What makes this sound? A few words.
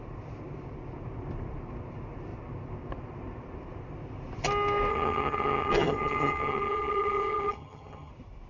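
car horn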